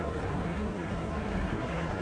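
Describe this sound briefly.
Cab sound of a DB class 140 (E 40) electric locomotive under way with a freight train.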